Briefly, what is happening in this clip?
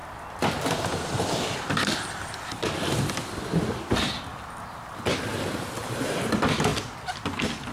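A series of irregular knocks and thuds coming in uneven clusters.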